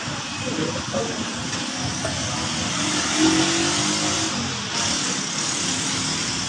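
A motor vehicle's engine running, loudest about halfway through, over a steady background hiss.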